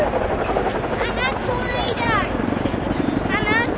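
Boeing CH-47 Chinook tandem-rotor helicopter flying past low, its rotors and turbine engines giving a steady heavy noise. People's voices are heard over it at intervals.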